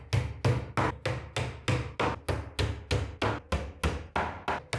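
Hammer driving small nails through a thin fibreboard back panel into the edge of a chipboard furniture carcass: quick, even blows, about four a second.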